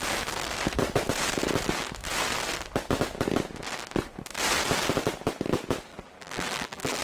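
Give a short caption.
Firework batteries firing a dense barrage of shots.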